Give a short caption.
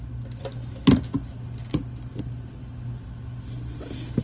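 Clear slime being squished, pulled and pressed into a bin of small polystyrene foam beads, giving scattered sharp crackles and pops and a rustle of beads. A steady low hum runs underneath.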